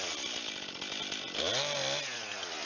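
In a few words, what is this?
chainsaw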